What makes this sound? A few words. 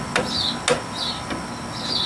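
cordless drill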